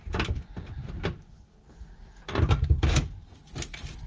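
Stainless-steel Duravent chimney pipe being worked onto the thru-the-wall tee by hand: metal scraping and clunking in short bursts, the loudest and longest near the middle.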